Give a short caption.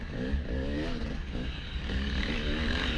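Dirt-bike engines revving and easing off over and over, their pitch rising and falling quickly as the bikes race, sometimes two at once, over a steady low rumble.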